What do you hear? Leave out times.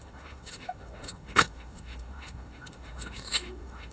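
Small rhinestones and plastic bead pots being handled.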